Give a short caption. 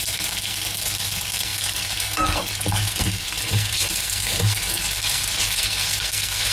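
Spaghetti boiling in a stainless steel pot as it is stirred, with sharp knocks of the utensil or jug against the pot.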